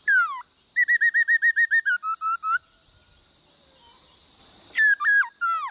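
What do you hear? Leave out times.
Laughingthrush singing loud, clear whistled notes, each one sliding up and down, delivered in bouts of several with short pauses between.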